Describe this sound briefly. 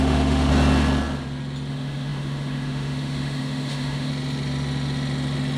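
A Kubota compact tractor's three-cylinder diesel engine is started on the key.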